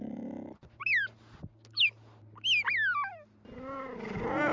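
Cheetah chirping: about four short, high calls, each falling sharply in pitch, then from about three and a half seconds in a lower, drawn-out call that rises and falls.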